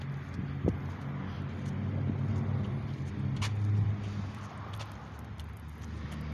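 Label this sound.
car engine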